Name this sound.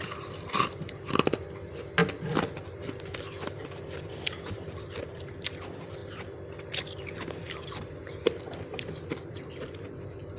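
frost crunching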